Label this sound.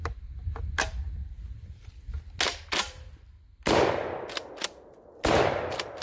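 shotgun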